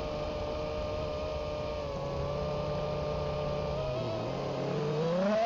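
FPV quadcopter's motors and propellers whining at a steady pitch, then rising and falling in pitch near the end as the throttle changes.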